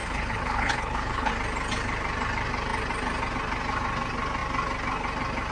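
Bread truck (step van) engine running steadily as the truck drives over rough dirt ground, heard from inside the cab, with a couple of faint clicks about a half and one and a half seconds in.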